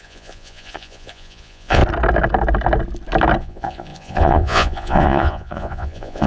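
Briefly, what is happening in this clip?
Underwater sound through a camera housing on a speargun.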